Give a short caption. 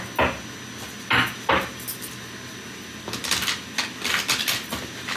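Hands handling a tarot deck at a table, with stacked metal bangles and rings clinking: a string of sharp clacks.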